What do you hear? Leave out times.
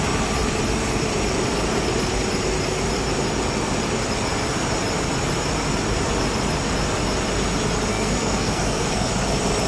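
Steady vehicle engine noise with a constant hiss over it, unchanging throughout, broken only by a couple of faint ticks.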